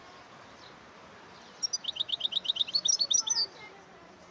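European goldfinch singing: a fast run of repeated high, bright notes lasting about two seconds, starting about two seconds in.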